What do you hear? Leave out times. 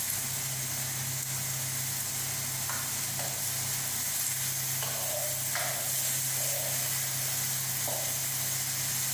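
Kitchen range hood fan running with a steady low hum, over faint sizzling from the pan.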